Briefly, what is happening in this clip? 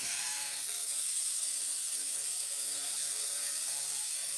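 300 W pulsed fiber laser cleaner running as it burns paint and rust off metal: a steady buzz with a high hiss over it.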